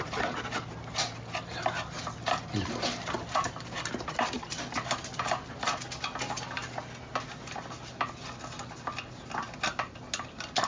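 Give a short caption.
Scattered small metallic clicks and taps as a screwdriver backs screws out of the fuel pump diaphragm cover on a Victa two-stroke mower's tank-mounted carburettor, with screws dropped into a plastic tub.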